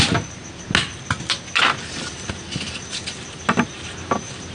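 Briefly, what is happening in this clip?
Wooden poles and sticks being handled on dirt ground: scattered sharp wooden knocks and taps, with a few longer stretches of scraping and rustling. A steady high insect buzz runs underneath.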